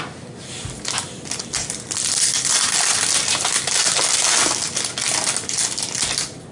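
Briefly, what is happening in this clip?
Foil wrapper of a Panini Prizm basketball card pack crinkling as it is torn open and pulled off the cards.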